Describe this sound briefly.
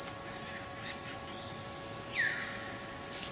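Steady high-pitched insect drone throughout.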